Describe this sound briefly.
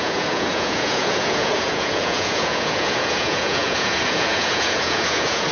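Freight train cars rolling past close by: steady, unbroken noise of steel wheels on the rails.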